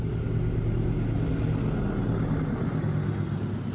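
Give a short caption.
Locomotive-hauled passenger train passing at speed through a station. The low diesel engine drone builds.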